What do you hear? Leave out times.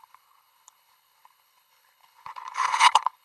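Muffled underwater sound picked up through a diver's camera housing: scattered faint clicks.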